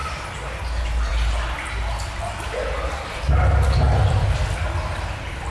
Valenciennes, France - Underground river
The Rhonelle underground river, below the Valenciennes city. Distant sounds of the connected sewers, rejecting dirty water into the river.
24 December 2018, 11:30